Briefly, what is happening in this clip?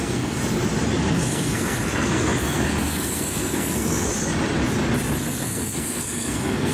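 Union Pacific SD70M diesel locomotives' air horn sounding as the train nears the crossing.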